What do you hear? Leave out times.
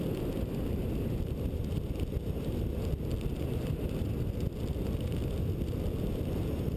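Wind buffeting an action camera's microphone in paragliding flight: a steady low rumble of rushing air that eases a little now and then.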